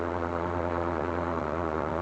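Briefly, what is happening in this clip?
Cessna 152's four-cylinder Lycoming O-235 piston engine running steadily on the ground.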